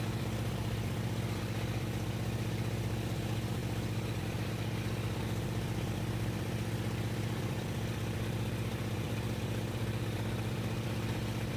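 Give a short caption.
Float plane's engine and propeller droning steadily in cruise flight, heard from inside the cabin.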